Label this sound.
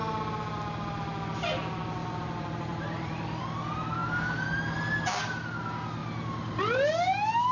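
fire truck siren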